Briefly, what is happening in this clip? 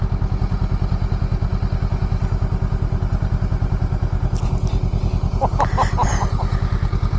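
Honda Grom 125cc motorcycle engine idling steadily with an even, fast pulse.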